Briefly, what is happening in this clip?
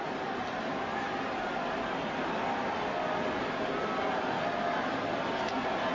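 Baseball stadium crowd noise: many voices talking at once in a steady murmur, with no single voice standing out.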